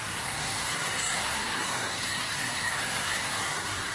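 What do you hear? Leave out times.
Fire engine's diesel engine running steadily as the truck rolls slowly past.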